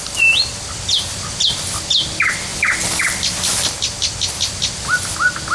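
Small bird chirping in three groups of three short downward-sliding chirps, each group lower in pitch than the one before, with a quick run of ticks between the second and third groups. One brief rustle comes in the middle.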